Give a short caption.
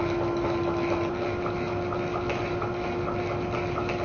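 A small brass model electric motor starts up and settles into a steady whine. It drives a belt-driven model eccentric press whose mechanism runs with a light, even clatter.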